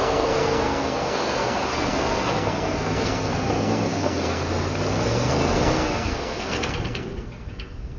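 Pickup truck's engine revving under load as it tows a livestock trailer through mud and snow, the pitch wavering and climbing, then fading off near the end as the truck pulls away.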